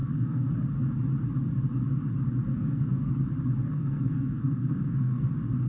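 Steady low hum with a faint even hiss and no distinct events: background noise of the recording.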